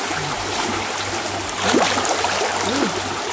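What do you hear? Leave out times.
Rain-swollen creek rushing and churning with a strong current.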